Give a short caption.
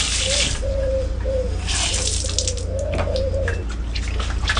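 Water running from a tap in spells, starting and stopping several times, over a steady low hum.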